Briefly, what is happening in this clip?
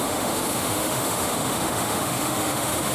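Ocean surf breaking and washing onto a beach, a steady wash of noise with no let-up.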